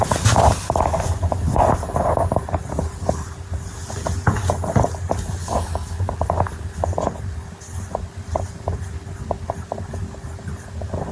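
Brush applying varnish to a floor: scratchy brushing and irregular light taps and clicks, with one sharp knock about one and a half seconds in.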